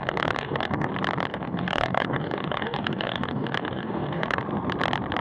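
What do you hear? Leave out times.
Wind rushing and buffeting over the camera microphone on a road bike at about 40 km/h, over tyre noise.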